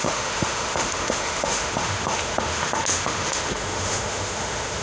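Open wood fire crackling under catfish grilling on a wire rack, with irregular sharp pops over a steady hiss.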